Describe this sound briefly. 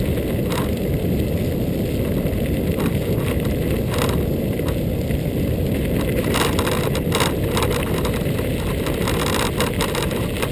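Riding noise on a Xiaomi M365 electric scooter: a steady low rush of wind on the microphone and tyre rumble on the pavement.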